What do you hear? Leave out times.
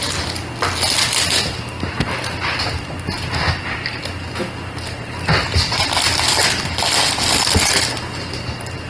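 Puppies wrestling on blankets and mouthing plush toys.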